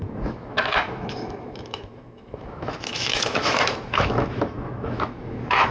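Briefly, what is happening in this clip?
Plastic LEGO bricks being handled and pressed together: scattered clicks and snaps.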